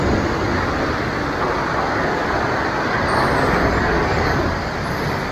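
Sea waves breaking and washing over a rocky shoreline ledge: a steady rush of surf that swells a little about midway.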